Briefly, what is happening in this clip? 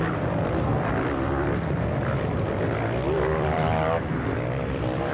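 Motocross bikes racing past, their engines running loud and continuous as they climb and jump a dirt hill.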